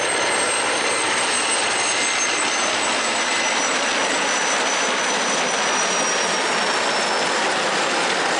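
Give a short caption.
A formation of military helicopters, among them a Mil Mi-24 and a Mil Mi-17, flying low overhead.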